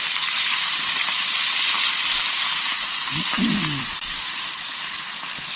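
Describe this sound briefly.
Small river fish frying in very hot oil, a steady high sizzle with scattered small pops.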